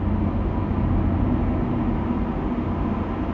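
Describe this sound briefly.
Dark ambient drone.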